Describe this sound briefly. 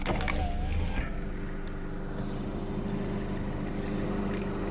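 Car engine running at a steady speed.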